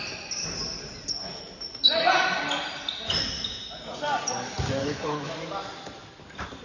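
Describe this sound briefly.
A basketball bouncing on an indoor court, its repeated thuds echoing in a large sports hall.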